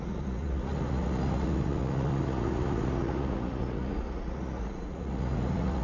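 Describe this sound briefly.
Kenworth road-train prime mover's diesel engine accelerating.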